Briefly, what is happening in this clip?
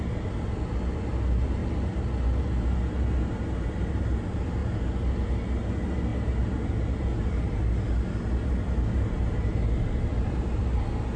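Vehicle cabin noise while driving slowly over a gravel track: a steady low rumble of engine and tyres on gravel.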